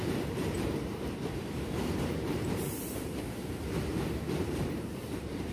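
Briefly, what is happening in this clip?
New York City Subway train pulling into an elevated station.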